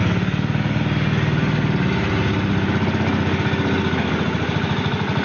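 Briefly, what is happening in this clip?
Small boat engine running with a fast, even knocking beat.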